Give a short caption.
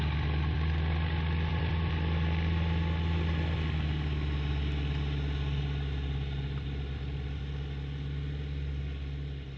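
Brumby 600 light aircraft's piston engine and propeller running steadily on the ground.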